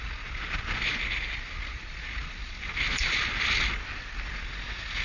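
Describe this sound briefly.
Wind noise rumbling on the microphone of a bicycle-mounted camera while riding.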